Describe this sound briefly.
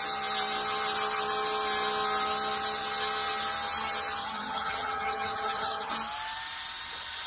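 Handheld angle grinder with an abrasive disc sanding down body filler on a car door panel: a steady motor whine under a loud grinding rasp.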